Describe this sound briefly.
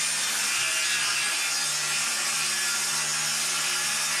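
Circular saw cutting through plywood, a steady whine of the motor with the blade in the wood.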